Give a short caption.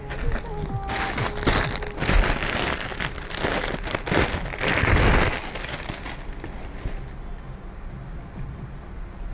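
Clothing and plastic packaging rustling and crinkling as a garment is handled, unfolded and pulled on. The sound comes in irregular bursts.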